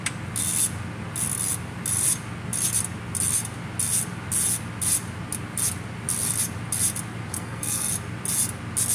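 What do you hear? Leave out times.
Hand ratchet working bolts on an automatic transmission's valve body.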